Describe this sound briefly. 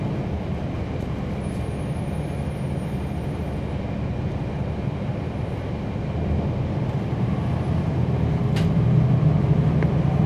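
Cabin sound of a NABI 40-SFW transit bus under way, its Cummins ISL9 inline-six diesel running steadily over road noise.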